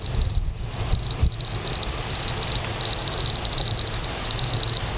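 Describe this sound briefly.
Wind buffeting the microphone of a handlebar-mounted action camera on a road bike descending at speed, over a low rumble of tyres on asphalt, with a steady high buzz throughout.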